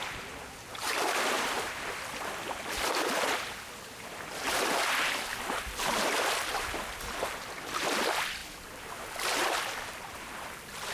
Duna River Beach ZOOM0002
beach, field-recording, Humans, Nature, Ocean, Peaceful, Peoples, River, sea, shore, soundscape, Spring, vast, water, waves, Wind